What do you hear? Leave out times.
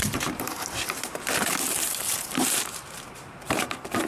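Plastic shrink wrap being cut and torn off a hockey card box, crinkling, among irregular knocks and scrapes as the cardboard sleeve and the tin inside are handled on a table.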